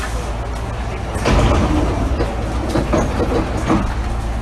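Hankyu 8000 series train car standing at a station with a steady low hum, and a loud thump about one and a half seconds in as the sliding doors open, followed by a few lighter knocks.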